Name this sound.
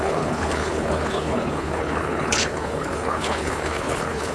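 boat engine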